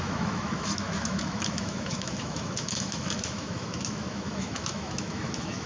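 Dry leaves and twigs crackling underfoot, a scatter of sharp crackles over a steady low background rumble.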